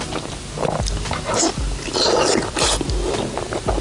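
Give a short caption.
Close-miked eating: biting into and chewing a slab of braised pork belly.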